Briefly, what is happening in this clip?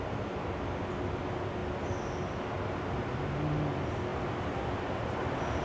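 Distant rubber-tyred monorail trains (São Paulo Line 15, Bombardier Innovia Monorail 300) over steady city noise.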